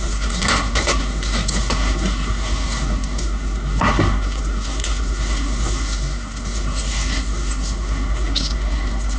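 A long knife slicing through a smoked brisket's bark on a wooden cutting board: soft scraping and light taps, with one sharper knock about three and a half seconds in, over a steady hum.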